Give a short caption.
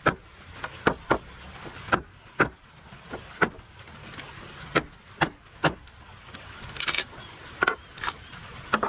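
A blade chopping and tapping into a bamboo piece set on a wooden block: about twenty sharp, irregular knocks, often in quick twos and threes.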